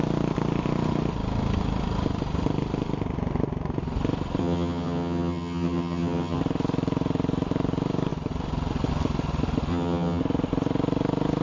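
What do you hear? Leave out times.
Dirt bike engine running under way, the revs rising and falling with the throttle.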